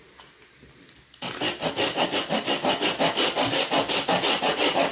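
Bahco Laplander folding saw cutting through a stick of wood, starting about one and a half seconds in with quick, even back-and-forth strokes, several a second.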